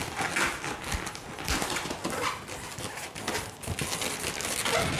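Latex twisting balloons rubbing and squeaking under the hands as the leftover tails are worked off, with irregular light clicks and one sharper click about one and a half seconds in.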